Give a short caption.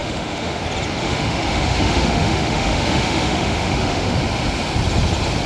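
Strong wind buffeting the microphone with a low rumble over the rush of waves breaking on rocks, swelling and easing in gusts.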